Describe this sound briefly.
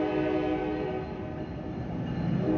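NJ Transit multilevel coaches rolling past a platform, a steady rumble of wheels on rail.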